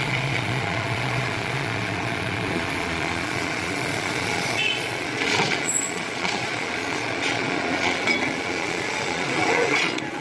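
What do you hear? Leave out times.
CAT 320D hydraulic excavator's diesel engine running steadily under load as it digs and swings, with a few sharp knocks.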